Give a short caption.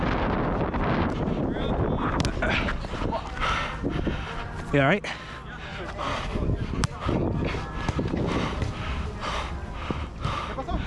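Running footfalls and the rustle and jostle of a body-worn camera on a soccer player moving about the pitch, with wind rumbling on the microphone. Players' voices call out briefly a few times.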